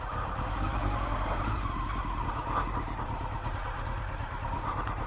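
Honda CBR900RR Fireblade's inline-four engine running steadily as the bike rolls along at low speed.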